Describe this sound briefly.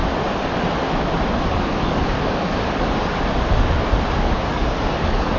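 Ocean surf breaking and washing up the beach.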